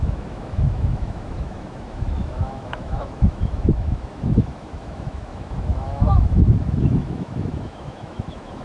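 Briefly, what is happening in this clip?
Gusty wind noise on the microphone.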